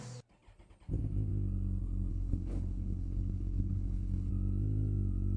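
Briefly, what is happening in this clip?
Kawasaki ZX-14R sport motorcycle's inline-four engine running steadily at low revs.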